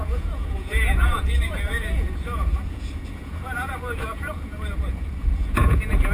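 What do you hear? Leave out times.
Wind buffeting the camera's microphone.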